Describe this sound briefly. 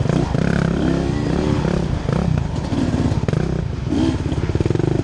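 Dirt bike engine heard close up, revving up and down as the rider works the throttle and gears along a rough trail.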